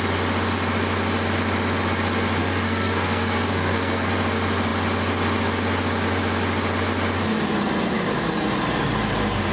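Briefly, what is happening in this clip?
Allis-Chalmers 670T turbocharged diesel driving a 100 kW generator set, running at a steady speed.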